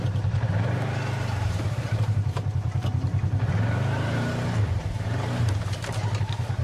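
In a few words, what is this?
UTV engine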